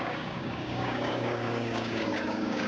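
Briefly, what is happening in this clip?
Single-engine propeller aerobatic plane flying overhead trailing smoke, its engine a steady drone that shifts slightly in pitch.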